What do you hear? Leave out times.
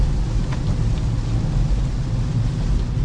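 Car on the move.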